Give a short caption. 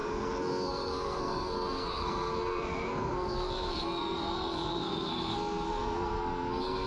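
Electric go-kart at race pace, its motor whining in a pitch that rises and falls with speed through the corners.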